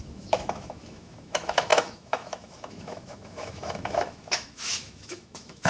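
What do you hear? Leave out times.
Hand tools working bolts on an outboard motor's lower cowling plate: ratchet clicks and light metal clinks and rustling.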